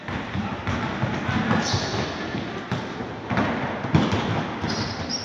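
Basketball being dribbled on the gym floor amid players' running footsteps during live play, a series of short thuds echoing in a large sports hall.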